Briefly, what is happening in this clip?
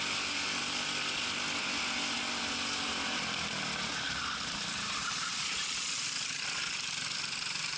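Briggs & Stratton LO206 single-cylinder four-stroke kart engine under racing load.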